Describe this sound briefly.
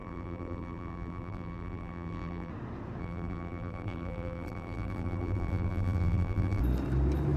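Road traffic noise from vehicles passing close.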